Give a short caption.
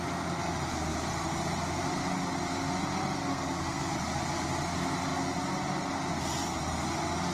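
Heavy diesel yard machinery running continuously: a wheel loader's engine and a waste-processing machine droning together.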